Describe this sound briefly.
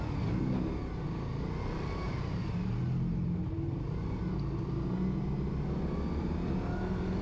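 Suzuki GSX-R150's single-cylinder four-stroke engine, heard from the bike.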